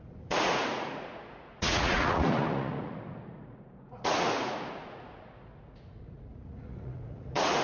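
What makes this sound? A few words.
revolver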